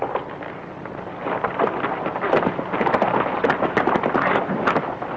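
Hoofbeats of a horse moving off under its rider on a dirt street, getting louder about one and a half seconds in, over the hiss of an old film soundtrack.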